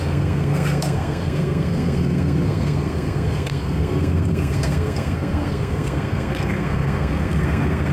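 A metal spoon clicking lightly against a metal cooking pot a few times as chicken masala is spooned onto the rice, the clearest click near the middle, over a steady low background rumble.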